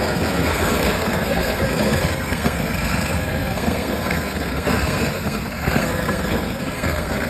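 Floodwater swirling and gurgling down an open floor drain in a whirlpool, a steady rushing noise.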